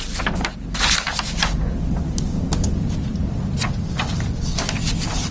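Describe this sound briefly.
Paper rustling and handling noises at a lectern, picked up by its microphone: a scatter of short crinkles and soft clicks over a steady low room hum.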